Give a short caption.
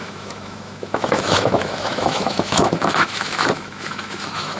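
Hands working yarn through felt: irregular rustling, scratchy pulls and small clicks as the yarn is drawn through and the felt is handled.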